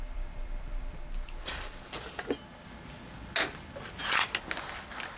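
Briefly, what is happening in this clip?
Liquid poured from a squeezed spouted pouch into a small metal camping kettle. Several sharp clinks and knocks of metal cookware being handled come in between.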